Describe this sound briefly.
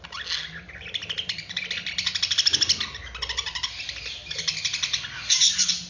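Budgerigars chirping and warbling in long bursts of quick chatter, with stretches of softer, scattered chirps in between.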